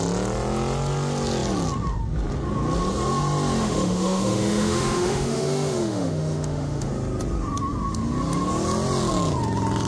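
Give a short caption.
Dodge Charger doing donuts: the engine revs up and down over and over while the rear tires squeal steadily against the pavement.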